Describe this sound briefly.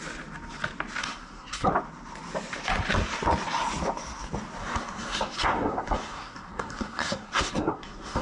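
Paper pages of a cookbook being turned and pressed flat by hand: irregular rustling and crisp flicks of paper.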